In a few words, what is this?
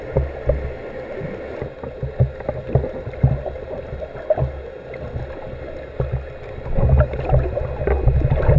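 water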